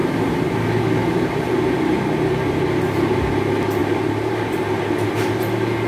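A steady low mechanical hum, with a few faint ticks in the second half.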